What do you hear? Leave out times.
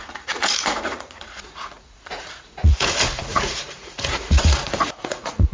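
Cardboard and plastic product packaging handled by hand: a Raspberry Pi box and a card blister pack rustle and scrape, and the box flap is pulled open.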